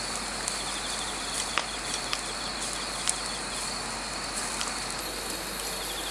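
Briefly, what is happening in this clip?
Crickets and other autumn insects chirping: a steady high trill.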